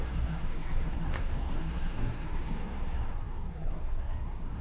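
Dental handpiece whining at high pitch, its pitch sliding down and back up several times while it cleans adhesive flash from around a ceramic orthodontic bracket before debonding; a single sharp click about one and a half seconds in.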